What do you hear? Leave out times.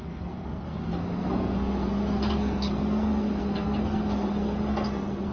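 Front-loader garbage truck's diesel engine held at raised revs to drive the hydraulics as the front arms lift over the cab, the engine note dipping and climbing again several times, with sharp air-brake hisses.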